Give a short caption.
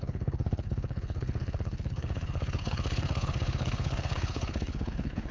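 Motocross bike engine heard from the rider's helmet camera, revving up and falling back again and again as it is ridden around the track.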